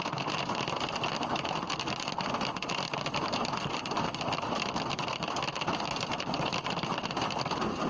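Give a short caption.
Large hail pelting a paved road and roadside grass: a dense, steady clatter of countless stones striking.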